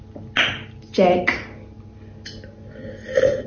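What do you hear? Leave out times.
A woman's voice in a few short, broken exclamations or vocal noises.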